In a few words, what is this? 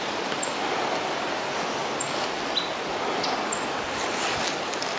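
robin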